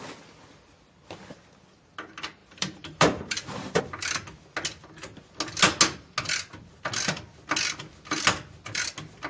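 Hand ratchet wrench clicking in short back-and-forth strokes as a 14 mm bolt on a lower control arm is tightened. The clicks come about twice a second from about two seconds in, after a soft rustle.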